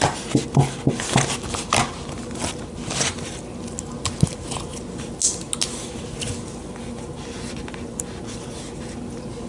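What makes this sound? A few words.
slime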